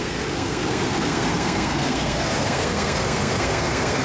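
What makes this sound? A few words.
stream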